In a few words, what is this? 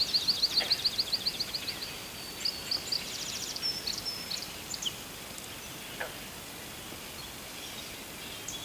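songbird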